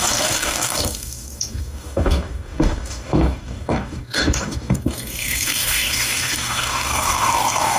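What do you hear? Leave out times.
Three spells of running water: water poured from a glass measuring cup into a stainless steel bowl of sugar, and the cup refilled at a refrigerator water dispenser.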